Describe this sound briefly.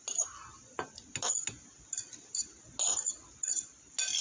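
Metal utensils clinking and knocking against a ceramic plate and bowl, in irregular sharp clinks, as shelled mussels are pushed off the plate into wet batter.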